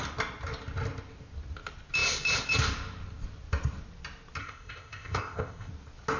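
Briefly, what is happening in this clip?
Cordless drill-driver running in short bursts as it drives the screws of a metal strain-relief cord clamp, with scattered clicks and knocks of metal parts being handled.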